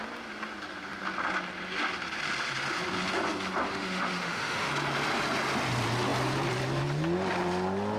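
Classic rally car coming closer at speed, its engine note falling as it comes off the throttle and then climbing sharply as it accelerates again near the end, with tyre noise growing as it nears.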